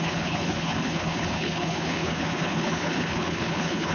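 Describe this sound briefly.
Kubota tractor's diesel engine running steadily under load while it drives a rotary tiller through a flooded rice paddy.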